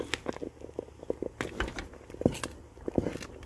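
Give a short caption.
A spoon stirring and mashing thick ogbono soup in a pot, with irregular light knocks and scrapes of the spoon against the pot.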